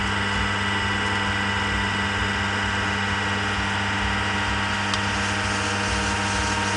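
Electric potter's wheel running at a steady speed, its motor giving a constant even hum.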